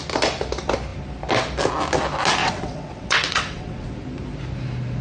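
Clear plastic food box and the plastic bag inside it being handled: a run of clicks, taps and crinkles, with the sharpest knocks about one, two and three seconds in.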